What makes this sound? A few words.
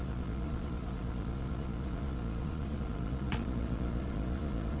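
juicer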